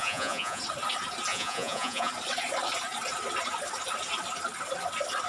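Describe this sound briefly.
Water trickling steadily with scattered drips, under a faint steady high tone.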